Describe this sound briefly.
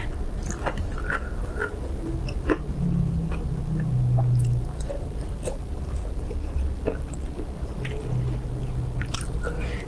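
Close-miked chewing and wet mouth sounds of eating a spicy meatball soup with noodles, with scattered short clicks from a wooden spoon and fork against the ceramic bowl.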